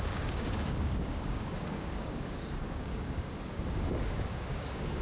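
Street ambience: a steady low rumble of road traffic, mixed with wind on the microphone.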